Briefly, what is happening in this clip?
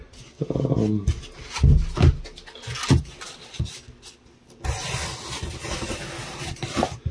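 Craft knife cutting through painted foam board in scratchy strokes, in two longer bouts, amid knocks and rustles of foam pieces being handled on a cutting mat.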